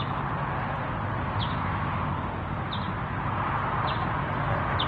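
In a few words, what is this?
bird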